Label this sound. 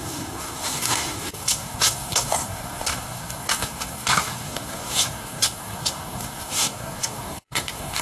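bamboo shoot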